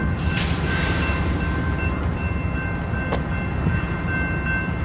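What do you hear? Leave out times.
Railroad grade-crossing warning bell ringing steadily.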